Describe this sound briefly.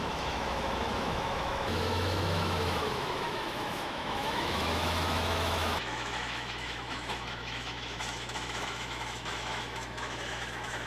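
Oshkosh airport crash-rescue fire trucks driving past, their large diesel engines running, with a whine that rises and falls in pitch.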